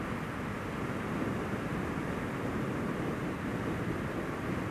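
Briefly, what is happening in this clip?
Suzuki SFV650 Gladius's V-twin engine running at road speed, mixed with wind rush on the microphone; it swells louder and eases off a few times.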